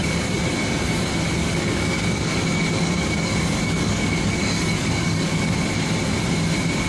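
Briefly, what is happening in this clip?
1995 Dainichi F50 CNC lathe standing powered on: a steady machinery hum with a faint constant high whine.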